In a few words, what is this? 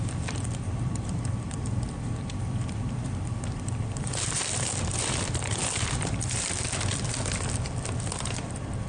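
tissue paper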